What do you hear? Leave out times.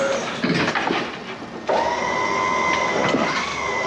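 A power tool's electric motor whining at a steady pitch.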